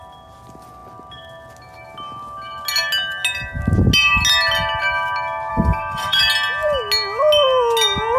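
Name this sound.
wind chime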